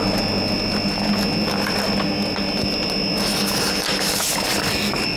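A few scattered light clicks over a steady low hum and a thin, high, steady whine.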